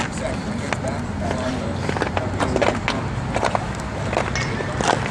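Outdoor ballfield background: faint distant voices with scattered light clicks and taps.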